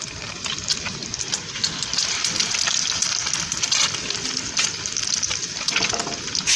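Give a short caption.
Egg-coated chicken shami kababs shallow-frying in hot oil in a black frying pan: steady sizzling with frequent crackling pops.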